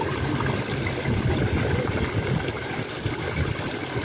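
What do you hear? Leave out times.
Shallow water trickling and flowing over pebbles and rocks in a landscaped stream, a steady rushing noise.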